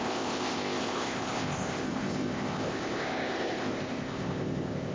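Street traffic: a motor vehicle's engine running close by over a steady wash of road noise, its low hum dropping away about two and a half seconds in.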